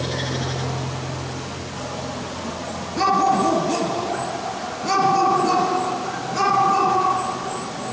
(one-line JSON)
{"title": "Lithuania, Kulionys, evening", "date": "2010-10-09 18:43:00", "description": "village amongst the woods, sacred place, dogs", "latitude": "55.31", "longitude": "25.56", "altitude": "163", "timezone": "Europe/Vilnius"}